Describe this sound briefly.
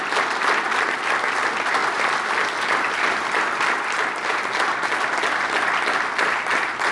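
Audience applauding.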